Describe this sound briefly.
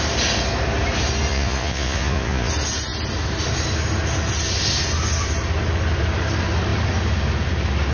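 Covered hopper cars of a freight train rolling past: a steady, heavy rumble of steel wheels on the rails.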